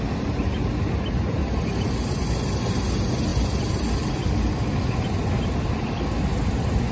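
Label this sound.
vehicle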